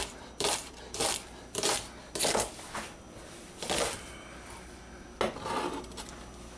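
Chef's knife chopping green onions on a cutting board, sharp chops about two a second, stopping about two and a half seconds in. A few scattered knocks follow as the board and knife are picked up and moved.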